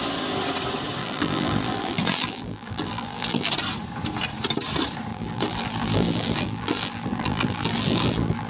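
Shovel and steel rod scraping and raking concrete mix across the steel feed tray of a hollow-block making machine: irregular grating and clattering of gravel on metal, busier from about two and a half seconds in.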